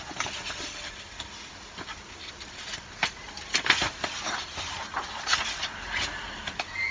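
Glossy magazine pages being turned by hand: soft paper rustling with a few short light ticks and slaps of the pages, most of them around the middle.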